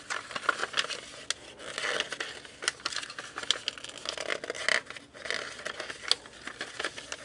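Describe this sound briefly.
Pages of a paper instruction booklet being turned and handled, rustling and crinkling with many small clicks.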